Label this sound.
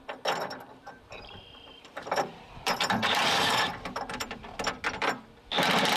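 impact driver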